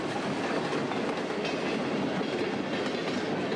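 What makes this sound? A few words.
steam train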